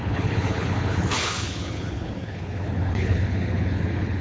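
Large carnival spinning ride running: a steady low rumble of its machinery, with a short hiss about every three seconds.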